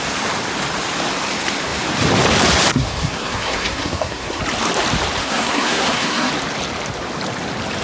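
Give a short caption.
Surf and shallow water washing over a rocky shore, with wind buffeting the microphone.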